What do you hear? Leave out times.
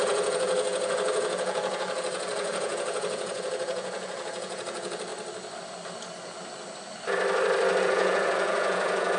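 Bridgeport milling machine's two-flute end mill side-cutting cast iron at about 500 RPM, chattering, with a steady ringing tone.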